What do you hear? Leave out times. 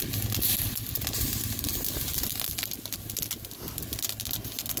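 Split-wood fire crackling and popping.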